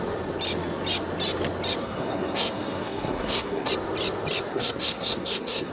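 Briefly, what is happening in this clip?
5-inch gauge battery-electric model tram rolling along its track with a low rumble, while a high squeak from its running gear repeats at a regular beat.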